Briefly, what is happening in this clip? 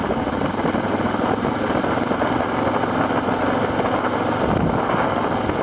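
Small off-road vehicle's engine running as it is ridden along a snowy dirt track.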